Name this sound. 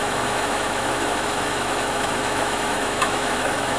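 hum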